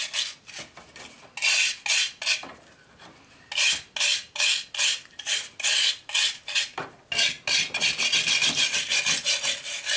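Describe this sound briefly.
Wire brush scrubbing heavy rust off a wet steel bayonet scabbard in quick back-and-forth strokes. The scrubbing comes in several bursts with short pauses between them.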